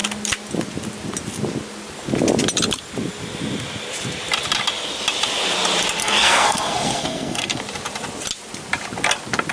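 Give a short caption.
Metal hand tools and loose bolts clinking and rattling while engine parts are fitted in a car's engine bay, many sharp irregular clicks and clinks.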